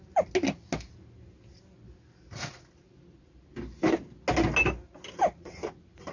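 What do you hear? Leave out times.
A thermos flask and a small tea glass being handled on a tray: a string of short knocks and clinks.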